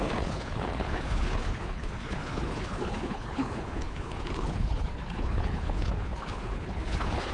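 Wind buffeting the microphone over small waves lapping and breaking at the water's edge.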